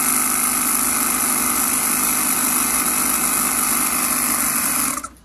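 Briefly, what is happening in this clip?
Portable air compressor running steadily while topping up air in a dirt-bike tire.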